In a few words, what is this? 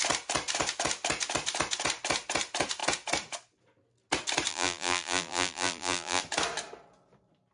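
Nerf blaster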